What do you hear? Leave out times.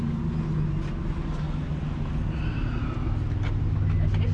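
Steady low rumble of nearby car engines and street traffic, with faint voices over it.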